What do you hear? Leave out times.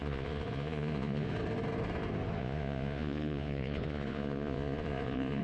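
Yamaha YZ250 two-stroke dirt bike engine running under way, its pitch rising and falling with the throttle.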